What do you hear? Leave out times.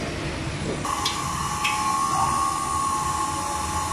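Construction-site din of machinery and traffic.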